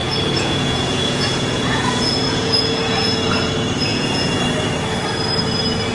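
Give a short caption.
Chichibu Railway's C58 steam locomotive and its passenger coaches arriving slowly at a station platform.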